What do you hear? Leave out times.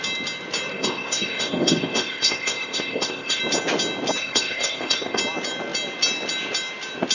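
A freight train of empty centerbeam flatcars rolling past, wheels rumbling and clacking over the rail joints with scattered thumps.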